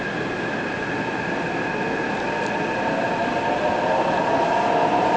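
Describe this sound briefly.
Taipei Metro C381 train's traction motors and inverter whining as the train accelerates, heard inside the car. Steady high tones run throughout.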